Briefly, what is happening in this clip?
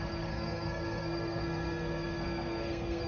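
Electric air pump built into an auto-inflatable paddling pool running with a steady hum, blowing up the pool's walls.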